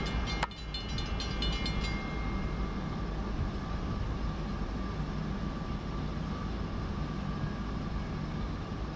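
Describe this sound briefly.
Three diesel freight locomotives running light at high speed pass close by, engines and wheels rumbling over the rails.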